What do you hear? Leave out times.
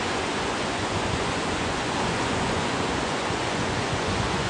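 Ocean surf breaking along the beach, a steady, even rush of noise with no single wave standing out.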